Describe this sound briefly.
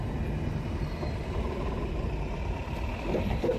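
Car driving slowly in city traffic: a steady rumble of engine and road noise.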